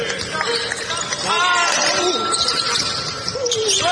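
Basketball being dribbled and bounced on a hardwood court during play, with short high squeaks about one and a half seconds in and players' voices.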